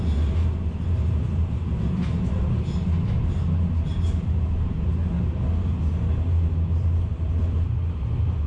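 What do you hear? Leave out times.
Ride noise of a T1 low-floor tram heard from inside the car as it runs along street track: a steady low rumble with a few faint clicks.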